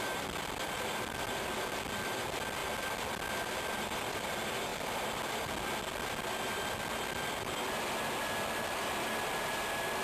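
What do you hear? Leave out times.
Loud, steady engine-room noise of a large two-stroke MAN B&W marine diesel main engine running, with a steady high whine over the roar.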